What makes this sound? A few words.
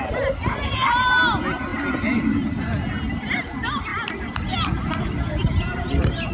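children shouting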